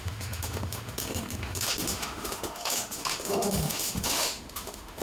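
Toy poodles scampering on hard flooring, their claws clicking and skittering in quick irregular ticks as they play.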